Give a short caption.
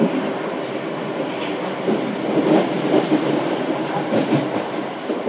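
Running noise heard inside a South West Trains electric train carriage in motion: a steady rumble of wheels on the track with scattered clicks as they pass over rail joints, swelling louder several times.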